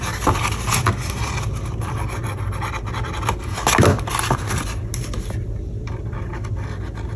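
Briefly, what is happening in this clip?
Fingers handling, rubbing and pressing red cardstock as the glued tabs of a folded paper box are pressed flat and squared, a faint scratchy rustle.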